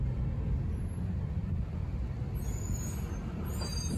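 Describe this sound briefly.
Steady low rumble of slow, crawling street traffic.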